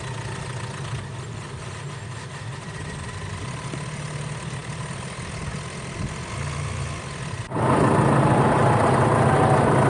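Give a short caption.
John Deere tractor's diesel engine running steadily as the tractor drives with a log on its front loader.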